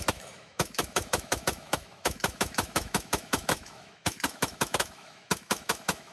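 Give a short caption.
Gunshots from a scoped AR-style rifle and a pistol.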